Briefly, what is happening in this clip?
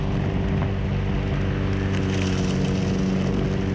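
Briggs & Stratton engine of a Craftsman walk-behind mulching lawnmower running at full throttle, heard from beneath the cutting deck, with the rustle and crackle of Spanish moss being chopped by the mulching blades.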